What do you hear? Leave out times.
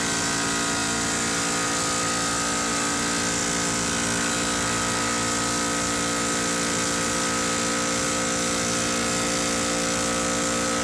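Classic muscle car doing a burnout.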